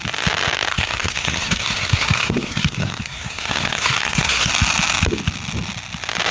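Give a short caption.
Fireworks shooting sparks up from the ground.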